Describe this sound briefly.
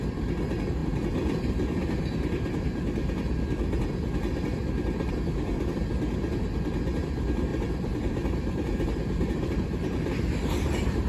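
Covered hopper cars of a grain train rolling past, a steady low rumble and clatter of steel wheels on the rails.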